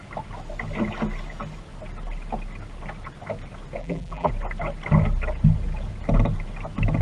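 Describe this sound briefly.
Water slapping and splashing against the hull of a small wooden sailing dinghy under way, in irregular knocks over a steady low rumble.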